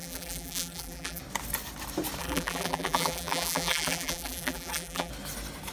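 Soft rustling of plastic wrap and cardboard with scattered small clicks as a card box is opened and a hard plastic card case is handled.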